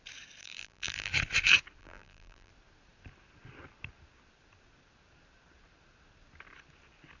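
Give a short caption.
Branches and leaves scraping and rustling over a body-worn camera's microphone as it pushes through dense undergrowth, in a few short bursts.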